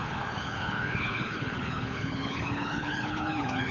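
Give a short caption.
Several police sirens sounding at once, their wails sweeping up and down and overlapping.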